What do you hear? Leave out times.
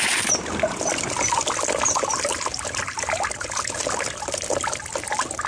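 Water and a catch of small fish, eels and crabs pouring out of a fishing net into a woven bamboo basket.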